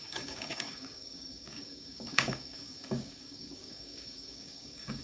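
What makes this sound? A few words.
cats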